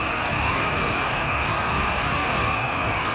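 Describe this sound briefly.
Steady cabin noise of a 1946 Aeronca Champ in flight on a landing approach: the engine and propeller running with the rush of wind, at an even level throughout.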